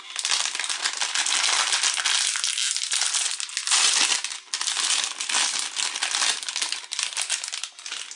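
The foil-lined plastic wrapper of a Chipicao croissant crinkles as it is handled and opened, in loud rustling bursts with a few brief pauses.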